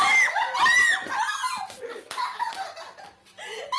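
Startled screaming as someone is jump-scared, loudest in the first second, breaking into laughter.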